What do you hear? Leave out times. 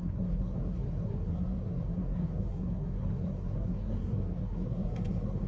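Steady low rumble of a Queensland Tilt Train heard from inside the passenger car as it pulls away from a station, with a few faint clicks from the wheels and track.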